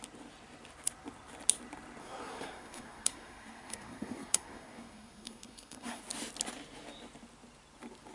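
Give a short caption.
Number wheels of an Abus 3406C combination cable lock being turned by finger: scattered small sharp clicks over a faint rustle of fingers on the lock, as the wheels are worked one position at a time to feel for the combination.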